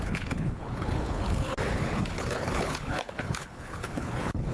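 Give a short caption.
Skateboard wheels rolling on concrete, with many sharp clacks of the board striking the ground.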